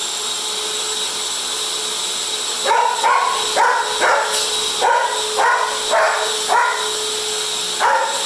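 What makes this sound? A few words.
vacuum cleaner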